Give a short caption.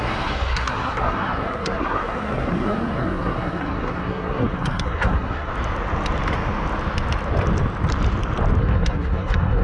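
Wind rushing over a bicycle-mounted action camera's microphone while riding along a city street, with a steady deep rumble, scattered clicks and rattles from the road, and passing car traffic.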